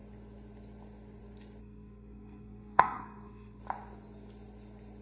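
Spoon knocking against a ceramic bowl while eating: one sharp ringing clink about two and a half seconds in and a softer one a second later, over a steady low hum.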